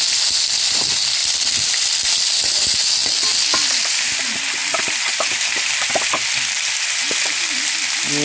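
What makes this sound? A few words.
frying food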